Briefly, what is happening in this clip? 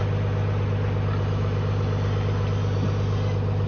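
Diesel engine of an Isuzu Forward truck idling with a steady low hum.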